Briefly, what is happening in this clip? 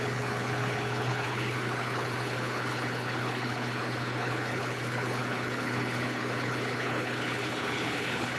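Greaves Cotton 500 kVA twelve-cylinder diesel generator set running loud and steady at constant speed, a deep even hum with steady tones over it.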